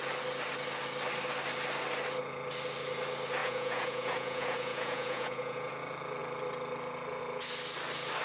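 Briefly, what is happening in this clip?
Paasche double-action airbrush spraying a light coat of weathering paint in a steady hiss.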